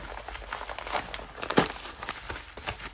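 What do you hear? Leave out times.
Yellow padded paper mailer being slit open and handled, paper crinkling and tearing in irregular rustles and crackles as the bubble-wrapped phone is pulled out.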